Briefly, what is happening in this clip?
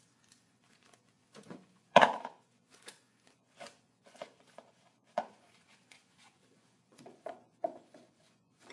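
Parts of a commercial coffee brewer being handled as it is readied for brewing.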